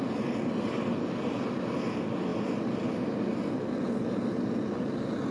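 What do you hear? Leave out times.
Handheld gas torch burning steadily, a continuous deep rush of flame as it heats a steel hook-knife blade for bending.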